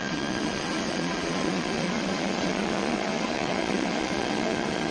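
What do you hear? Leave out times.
Stadtbahn light-rail train running in an underground station tunnel.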